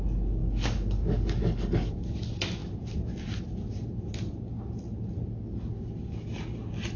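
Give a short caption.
A small flat applicator scraped and rubbed over a rub-on transfer on an MDF frame, burnishing it down.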